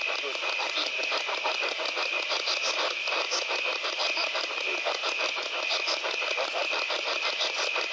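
P-SB11 spirit box sweeping through radio frequencies: rapid, evenly chopped static and snatches of station sound, many chops a second, over a steady high tone. Brief radio voice fragments come through, which the session captions as spirit replies ("Yes", "Don't talk to him").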